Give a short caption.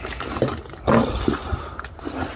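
Plastic wrapping on a parcel box crinkling and rustling as hands and a small knife work at it, with scattered sharp clicks and scrapes.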